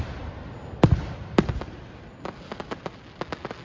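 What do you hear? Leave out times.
Aerial fireworks shells bursting.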